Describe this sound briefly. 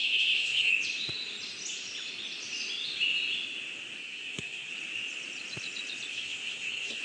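Forest ambience of small birds chirping and singing over a steady high-pitched hiss.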